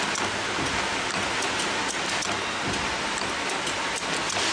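Automatic paper cake tray forming machine running: a steady hissing clatter with many small, irregular ticks.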